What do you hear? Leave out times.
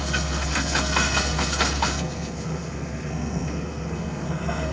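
Sany SY60C mini excavator's diesel engine running steadily.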